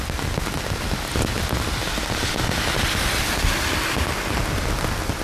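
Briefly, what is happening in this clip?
Heavy rain falling steadily, with many sharp, close drop hits.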